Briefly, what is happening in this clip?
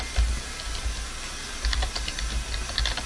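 Typing on a computer keyboard: a run of quick, irregular keystrokes.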